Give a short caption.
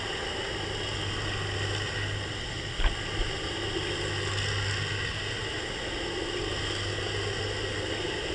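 Steady underwater hiss with a faint hum, picked up by a Water Wolf underwater camera towed through the water on a fishing line.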